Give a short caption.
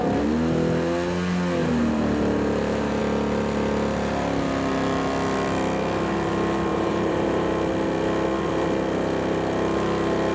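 Single-cylinder 38cc petrol engines of a giant RC Avro Lancaster model being hand-started.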